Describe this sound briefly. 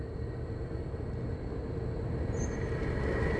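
Halibut steak cooking on a gas grill.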